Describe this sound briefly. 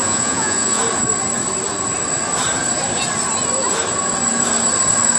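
Spinning, tilting disc amusement ride in motion: a steady mechanical hum and whine from its machinery, with voices of riders and people around mixed in.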